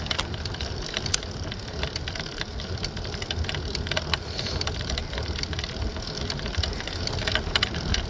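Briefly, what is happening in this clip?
An Oslo Bysykkel city bike being ridden over city streets.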